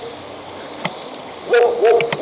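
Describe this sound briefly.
An animal calling.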